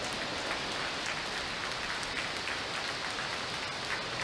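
Falcon 9 first stage's nine Merlin 1D engines at full thrust just after liftoff: a steady rushing noise shot through with irregular crackles.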